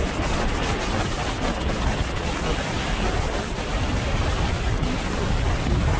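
Heavy rain falling steadily on wet pavement, a constant hiss with a few sharper drop ticks.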